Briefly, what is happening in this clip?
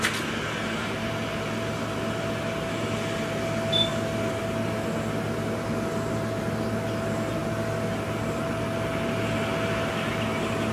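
EMD SW1200 switcher locomotive's diesel engine running steadily, a constant drone with a held whine over a low hum.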